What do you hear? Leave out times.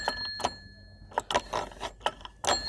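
Steel kickstart gears, shaft and return spring of a Honda Tact AB07 engine clinking and clicking against each other and the aluminium crankcase as they are fitted by hand.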